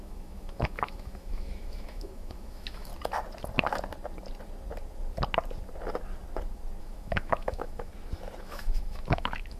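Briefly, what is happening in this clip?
Close-miked mouth sounds of drinking mango pomelo sago through a wide straw: sips, with chewing of the sago and fruit bits, heard as irregular small wet clicks.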